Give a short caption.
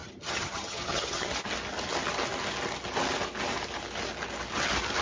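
A kitchen knife tapping and scraping as chopped onion is pushed into a plastic zip-top bag.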